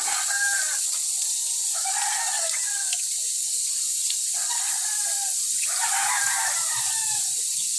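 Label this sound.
chicken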